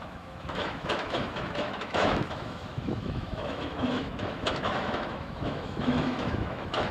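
A Komatsu tracked excavator's diesel engine running while its bucket digs into and drops broken concrete rubble, with repeated crashing and clattering of the concrete chunks. The loudest crash comes a little over one and a half seconds in.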